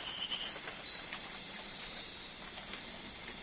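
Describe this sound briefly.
Insect chorus.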